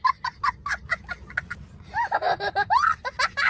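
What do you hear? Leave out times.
A child laughing loudly: first a fast run of short ha-ha bursts.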